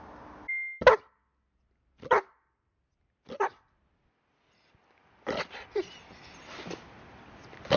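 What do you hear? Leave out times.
Akita–Keeshond mix dog barking.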